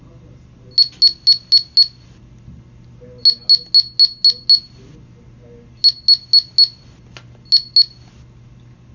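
Handheld security-taggant detector beeping in quick runs of short high beeps, about four a second: five, then six, then four, then two, signalling its readings of the plastic pellet sample.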